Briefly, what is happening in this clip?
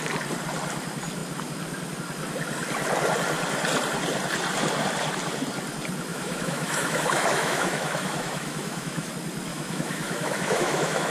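Small waves lapping at a shallow, rocky lake shore, washing in and easing off in uneven swells, with wind rushing on the microphone.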